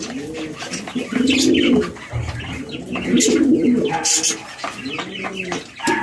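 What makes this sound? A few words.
pigeon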